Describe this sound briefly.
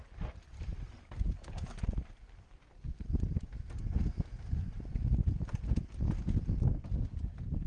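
Mountain bike rattling and knocking as it rides down a rough dirt trail.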